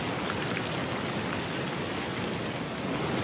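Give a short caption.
Steady rain falling on standing floodwater and wet leaf litter, a constant hiss whose tone shifts abruptly a few times.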